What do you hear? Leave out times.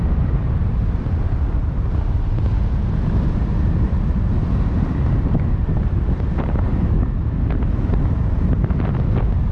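Steady wind rushing over the camera's microphone while flying under an open parachute canopy.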